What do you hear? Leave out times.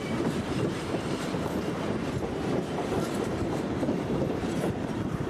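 Heritage passenger carriages rolling past at low speed, a steady rumble of wheels on the rails with clickety-clack over the rail joints.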